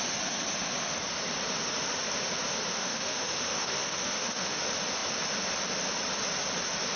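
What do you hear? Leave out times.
Small woodland waterfall cascading over rock slabs into a pool: a steady rush of falling water.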